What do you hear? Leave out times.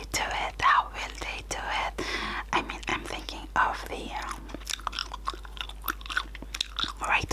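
Close-miked chewing of Chupa Chups Tutti Frutti gum: many irregular wet mouth clicks and smacks.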